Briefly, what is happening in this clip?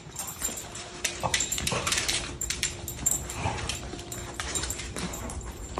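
Dog's claws clicking irregularly on a hard wood-look floor as it walks about searching, faint throughout.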